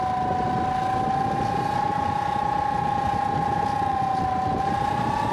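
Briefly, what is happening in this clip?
Bixler 3 RC plane's brushless electric motor and pusher propeller whining in flight.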